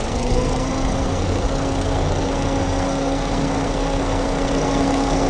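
A motor hums steadily at one pitch for about five seconds, rising in pitch as it starts and falling away as it stops.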